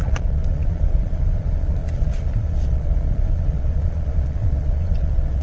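Steady low rumble of interview-room background noise, with a few faint clicks.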